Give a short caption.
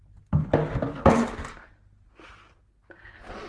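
A cardboard box scraping and rustling against a wooden floor in several noisy bursts.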